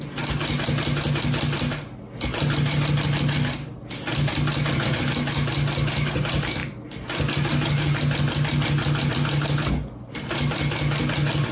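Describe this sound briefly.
Kingmax GC0302 industrial walking-foot sewing machine stitching piping onto a vinyl bag flap: a steady motor hum with rapid needle strokes.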